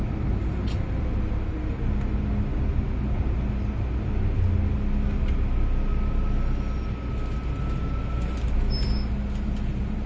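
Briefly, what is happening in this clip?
Metro-Cammell M-Train electric multiple unit of the MTR Island Line running, heard on board: a steady rumble of wheels and motors with a low hum.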